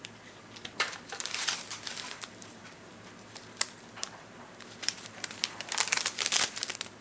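Foil and plastic instant-noodle packaging crinkling as the seasoning sachets are handled and taken out of the tray, in two spells, about half a second in and again near the end, the second the loudest, with a single sharp click around the middle.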